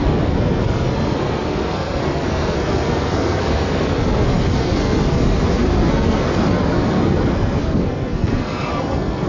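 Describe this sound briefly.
Ocean surf breaking at the beach, with wind on the microphone.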